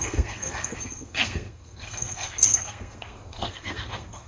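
Small dog panting quietly, with a few short rustles of the shawl and couch as it moves, the strongest about a second and a half and two and a half seconds in.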